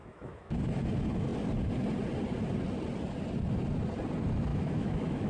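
Car driving, heard from inside the cabin: a loud, steady low rumble of engine and road noise that starts abruptly under a second in.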